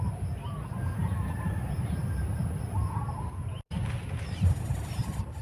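Several short, wavering bird calls from a bird out of view, over a low wind-like rumble and a steady high insect hum.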